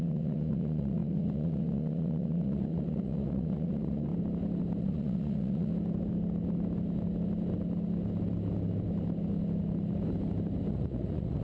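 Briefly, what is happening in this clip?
Racing motorcycle engine running hard at high, nearly steady revs, loud and unbroken.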